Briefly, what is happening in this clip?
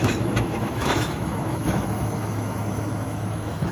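A John Deere motor grader's diesel engine running as it passes close.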